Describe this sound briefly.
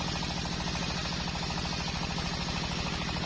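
Belt-driven table circular saw ripping teak planks lengthwise, its driving engine running with a fast, even knock under the hiss of the blade in the wood.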